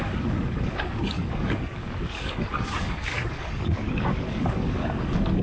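Wind rumbling on an action-camera microphone over choppy open water, with water washing against a kayak's hull. A few short splashes stand out, near the middle and about four seconds in.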